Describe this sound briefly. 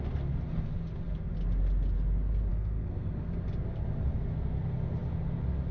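Lorry's diesel engine rumbling steadily in the cab as the truck rolls slowly.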